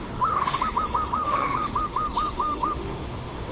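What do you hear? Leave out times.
Dove calling.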